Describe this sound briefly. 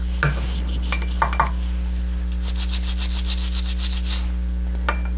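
A toothbrush scrubbing flux residue off a circuit board wet with acetone nail polish remover.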